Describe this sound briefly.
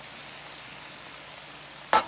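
Beef, potatoes and vegetables sizzling steadily in a pan while being stirred with a plastic spoon.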